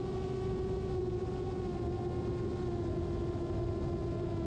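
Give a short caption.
Motor and propeller of a small remote-controlled plane, heard from its onboard camera: a steady hum with a high whine above it, its pitch sagging slightly over the stretch, over the low rush of wind on the microphone.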